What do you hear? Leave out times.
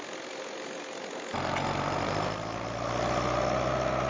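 Tractor diesel engines working in a field: an Ursus C-360 pulling a Poznaniak seed drill and a Case IH 745XL pulling a cultivator, heard across several cuts.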